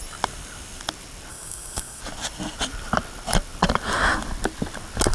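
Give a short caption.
Scattered sharp knocks and clicks of a pike and fishing gear being handled in a small inflatable boat.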